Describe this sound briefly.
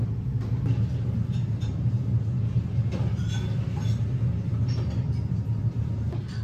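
Restaurant ambience: a steady low hum with scattered light clinks of dishes and utensils.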